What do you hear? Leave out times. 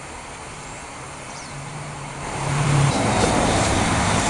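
A motor vehicle passing by.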